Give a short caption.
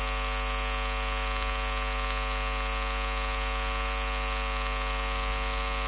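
Steady electrical mains hum, a low buzz with many evenly spaced overtones that does not change.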